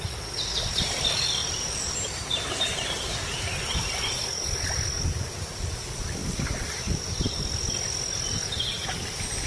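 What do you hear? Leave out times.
Small wind-driven waves lapping and splashing on a pebble lake shore, with gusts of wind rumbling on the microphone. Birds chirp now and then, and a thin steady high tone runs underneath.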